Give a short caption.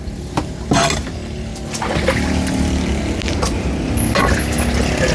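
Heavy cleaver chopping giant trevally on a wooden chopping block.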